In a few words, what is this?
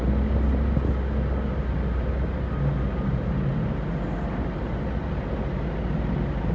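diesel engine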